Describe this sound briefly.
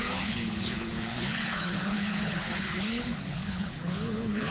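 Motocross dirt bike engines revving hard and backing off as the bikes ride the track, their pitch rising and falling over and over, with more than one bike heard at once.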